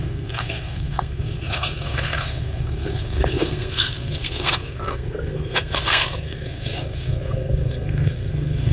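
Long-tailed macaques biting and chewing crisp green fruit, with scattered crunches and crackles of dry leaves, over a steady low rumble.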